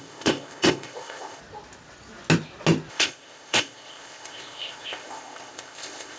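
A cleaver chopping on a thick wooden chopping block: three sharp chops a little under half a second apart, a pause of over a second, then four more chops.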